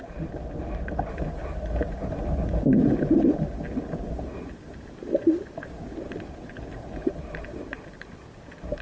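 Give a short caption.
Underwater water noise on a submerged camera: a low, steady rumble of water moving past, broken by several louder gurgling swooshes.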